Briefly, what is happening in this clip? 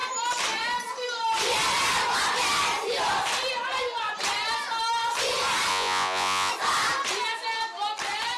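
A group of young children shouting excitedly together, with hand clapping mixed in.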